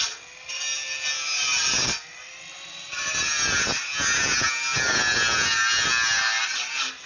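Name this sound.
angle grinder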